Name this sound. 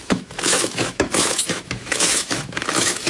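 slime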